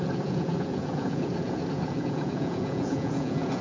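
Steady low rumble and hum of airport ambience heard from inside the terminal, through the window glass.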